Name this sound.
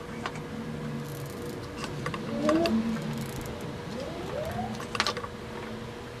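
handling noise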